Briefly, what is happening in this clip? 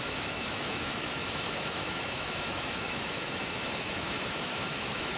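F-22 Raptor's twin Pratt & Whitney F119 turbofan engines running steadily.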